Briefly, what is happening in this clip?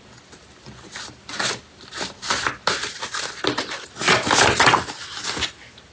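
A deck of tarot cards handled and shuffled by hand as reversed cards are turned the right way up.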